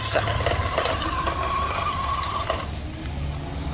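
Radio-controlled toy Lamborghini's small electric motor and gears whining steadily as it drives, with a few sharp clicks near the start; the whine stops about three seconds in.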